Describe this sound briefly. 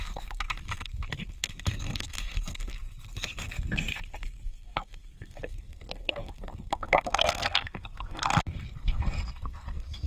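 Underwater water noise picked up by a submerged camera: gurgling and sloshing with a low rumble and many scattered clicks.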